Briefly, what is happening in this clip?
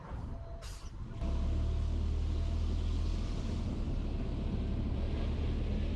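Car driving in city traffic: steady low engine and road rumble.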